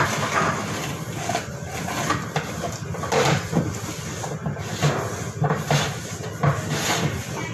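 Scattered knocks and clunks of a plastic electric-fan stand and pole being handled and wiped with a cloth, the sharpest about three seconds in and a few more in the second half.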